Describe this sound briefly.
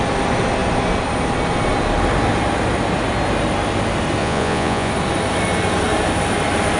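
Jet turbine noise on an airport apron.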